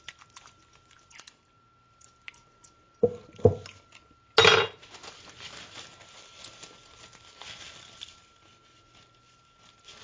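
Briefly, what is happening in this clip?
Handling noises around a cast iron pan of gnocchi.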